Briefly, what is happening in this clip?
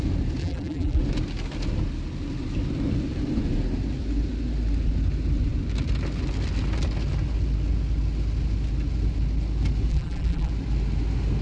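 Cabin sound of a car driving through a heavy downpour on flooded roads: a steady low road-and-engine rumble with rain beating on the roof and windscreen.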